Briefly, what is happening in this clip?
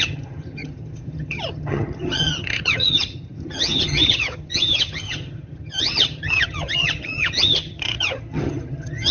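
A flock of Alexandrine and rose-ringed parakeets squawking and screeching.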